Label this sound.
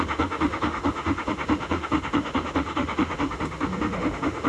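dog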